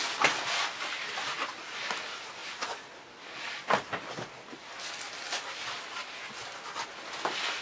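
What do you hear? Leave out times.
Shoes being handled and set down on a pile of footwear: irregular rustling with scattered soft knocks and clicks.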